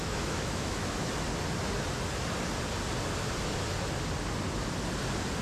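Steady, loud rushing of fast river water, an even roar with no breaks.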